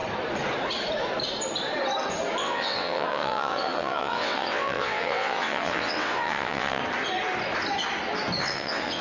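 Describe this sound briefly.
Basketball dribbled on a hardwood gym floor, with many bounces, under the steady chatter of spectators, all echoing in a large gymnasium.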